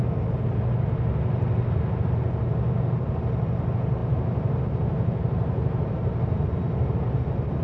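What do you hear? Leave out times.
Kenworth W900L semi truck driving at a steady speed: a continuous low diesel engine hum mixed with road and wind noise.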